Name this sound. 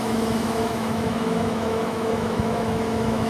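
amusement ride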